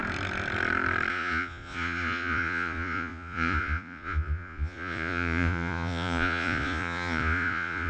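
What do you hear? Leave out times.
Sport ATV engine running hard at racing revs, heard from a camera mounted on the quad, with the revs rising and falling and dipping briefly several times. Low knocks from the rough dirt track run underneath.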